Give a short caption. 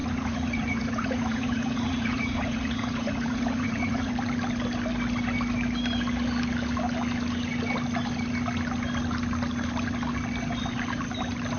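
Shallow river water trickling and babbling steadily over stones, with a steady high-pitched whine above it.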